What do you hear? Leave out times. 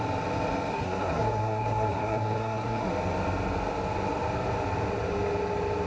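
Dodge Ram pickup idling, heard from beneath the truck.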